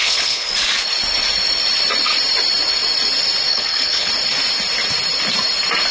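Twig broom swishing over dry leaves and dirt for about a second. After that comes a steady high drone of forest insects, with a few light ticks and rustles.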